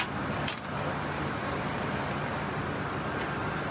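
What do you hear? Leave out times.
A steady, loud mechanical rumble with a low hum under it.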